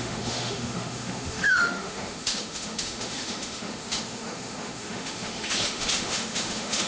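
A single short, high squeal that falls in pitch about two seconds in, over low room noise, followed by a scattering of light taps and rustles.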